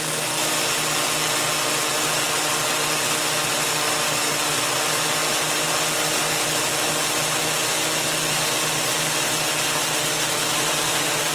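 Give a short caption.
Electric motors and propellers of a MikroKopter Koax-Quadro X8 multicopter (eight rotors in four coaxial pairs) in flight, heard from the camera it carries: a steady whine of several pitches over a constant rush of propeller wash.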